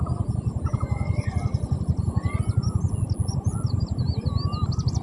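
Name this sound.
bird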